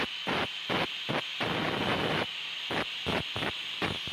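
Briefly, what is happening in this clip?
Handheld angle grinder grinding a steel knife blade cut from a motorcycle brake disc, its motor whining steadily under the rasp of the disc on the metal.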